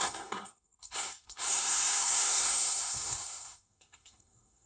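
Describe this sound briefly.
Cordless drill driving screws into an RC truck's plastic skid plate and chassis. A few light clicks of screws and handling come first.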